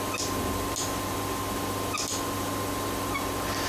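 Steady electrical hum and room hiss, with four faint clicks of a computer mouse.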